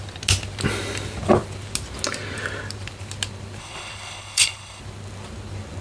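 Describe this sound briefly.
Light metallic clicks of stainless-steel Victorinox multitools being handled as a saw blade is folded out.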